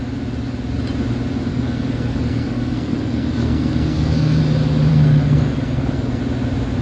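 A steady low rumble with a hum, swelling for about two seconds around the middle and then settling back.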